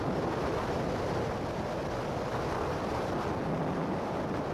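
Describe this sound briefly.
Motorcycle riding at steady speed, heard from a camera mounted on the bike: a continuous rush of wind on the microphone mixed with engine and road noise.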